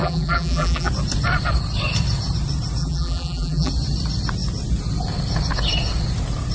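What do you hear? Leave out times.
Coucal calling.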